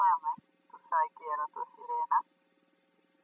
trying to contact Antonio Meucci through his telephone